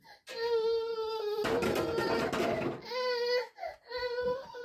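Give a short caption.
A toddler whining and crying in long, high-pitched wails.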